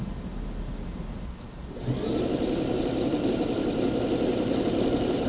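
Electric sewing machine stitching a sleeve seam at a steady speed, starting about one and a half seconds in and stopping just before the end.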